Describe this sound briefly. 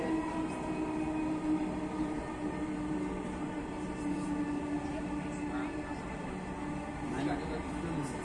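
Dhaka Metro Rail train running, heard from inside the carriage.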